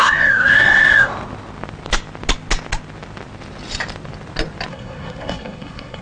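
A short loud hiss with a thin whistling glide near the start, then a handful of sharp metallic clicks: a thin pick being worked in the keyhole of a steel safe.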